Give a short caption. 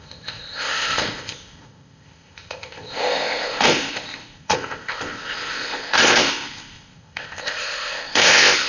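Cordless impact wrench running bolts on the clutch pressure plate of an air-cooled VW Beetle engine, in about a dozen short bursts with pauses between as it moves from bolt to bolt.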